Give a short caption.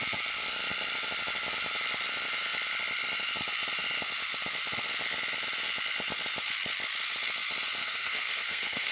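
Vacuum cleaner motor running flat out on its own, a loud steady high whine over rushing hiss, being run until it burns out.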